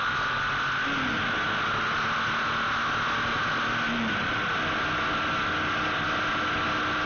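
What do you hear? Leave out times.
Honda GL1800 Gold Wing's flat-six engine running at road speed under a steady rush of wind and tyre noise on the bike-mounted microphone.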